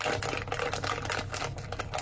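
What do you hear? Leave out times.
Handling of packaging.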